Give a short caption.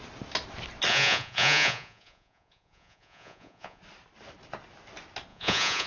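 Tool handling and clicks as a drill bit is taken from its case.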